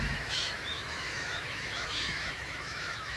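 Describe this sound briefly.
A large mixed flock of wading birds and gulls calling at once: a dense, continuous chatter of many overlapping calls.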